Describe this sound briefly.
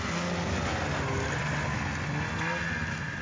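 Snowmobile engines revving as the sleds ride by and climb the slope.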